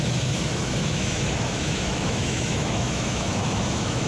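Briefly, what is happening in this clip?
Pressure washer wand firing a high-pressure jet of water against the truck's body and underlift, rinsing off soap.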